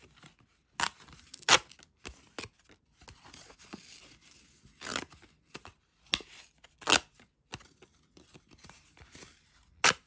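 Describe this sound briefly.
Banco scratch cards being bent and torn apart along their perforations: irregular sharp card snaps and short tears, with rustling of the handled cards in between.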